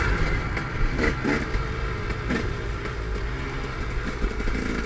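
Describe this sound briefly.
Dirt bike engine revving up and down under changing throttle as the bike is ridden along a gravel trail, heard from on board the bike.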